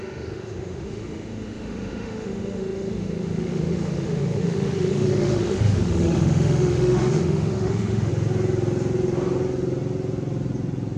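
A motor vehicle's engine passing by, growing louder to a peak about halfway through and then fading away.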